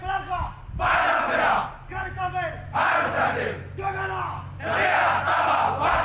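A squad of police officers chanting a unit yel-yel in call and response: a pitched leading call alternates with a loud shout from the whole group, three times.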